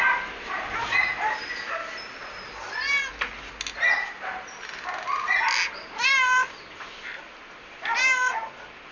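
Cats meowing: a string of separate meows, each well under a second long, coming about every two seconds.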